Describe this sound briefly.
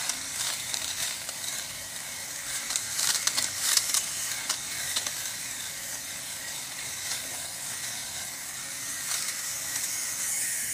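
Handheld electric lint remover (fabric shaver) running over fleece sweatpants.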